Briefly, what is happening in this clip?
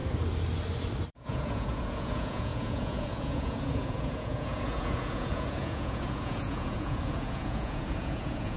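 Diesel engines of large sleeper coaches running and pulling away amid steady road traffic.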